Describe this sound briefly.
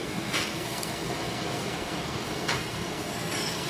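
Pork skirt meat sizzling on a charcoal tabletop grill under a steady low rumble, with metal tongs clicking against the grate as the pieces are turned.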